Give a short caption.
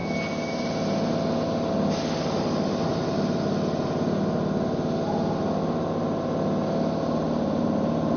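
A Keihan 2400 series electric commuter train standing at the platform, its underfloor equipment humming steadily.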